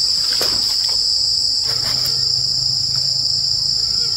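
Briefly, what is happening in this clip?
Steady high-pitched chorus of insects, with a few faint clicks and knocks now and then.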